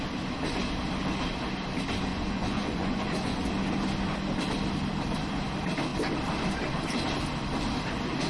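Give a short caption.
KiHa 32 diesel railcar running along the track: a steady diesel drone.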